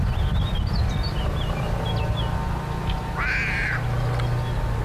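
Greylag goslings peeping in short, soft, high chirps, and one loud, harsh goose call about three and a half seconds in.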